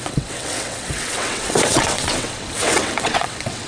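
Soft, faint footsteps and rustling of a handheld camera being carried, with a few light clicks.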